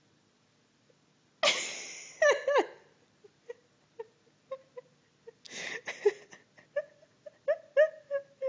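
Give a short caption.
A person's stifled laughter: wheezy, breathy bursts of laughing.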